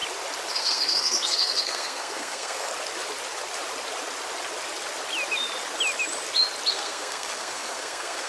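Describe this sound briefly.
A steady rushing hiss, like running water, with scattered short high chirps in small clusters several times, a few of them rising in pitch.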